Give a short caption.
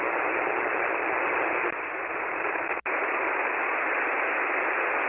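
Open single-sideband ham radio channel on the 40-metre band with no station answering: steady receiver hiss through the narrow voice passband, with a few faint clicks.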